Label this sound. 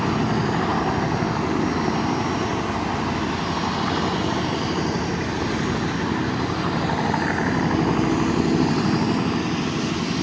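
aircraft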